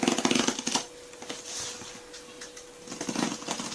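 A knife slicing through the packing tape along a cardboard box's seam: two rapid crackling rasps, the first lasting about a second and the second about three seconds in.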